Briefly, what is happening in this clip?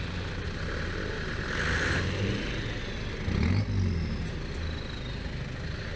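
Land Rover Defender 4x4 engines running steadily at low revs.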